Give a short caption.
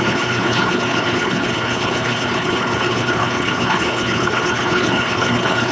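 Lathe motor running at a steady speed, spinning a ring on its mandrel: an even hum with a faint high whine.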